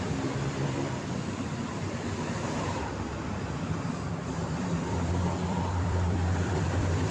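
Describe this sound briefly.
Road traffic.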